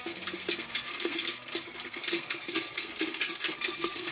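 A sponge scrubbing the soot-stained bottom of a stainless steel pot under a running kitchen tap. Many quick, irregular scrub strokes sound over the steady rush of the water.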